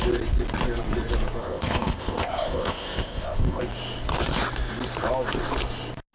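Clicks and knocks of an aluminium case being handled as its lid is lifted open, under faint voices.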